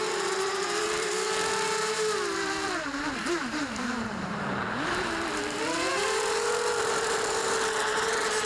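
FPV quadcopter's brushless motors whining as several close tones together. About two seconds in, the pitch drops and wavers as the throttle comes off for a dive, then climbs back up about five and a half seconds in.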